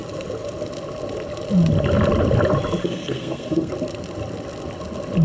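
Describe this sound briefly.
Underwater sound of scuba divers breathing through regulators: murky gurgling and bubbling from their exhalations.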